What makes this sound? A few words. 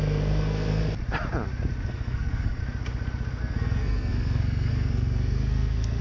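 motorcycle engine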